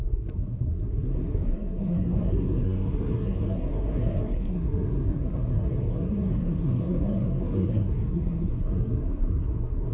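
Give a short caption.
Hyundai i30's 1.8-litre four-cylinder engine heard from inside the cabin under hard acceleration.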